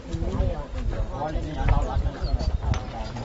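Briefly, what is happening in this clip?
Several people talking at once in the background, no clear words, over a run of low knocks and thuds.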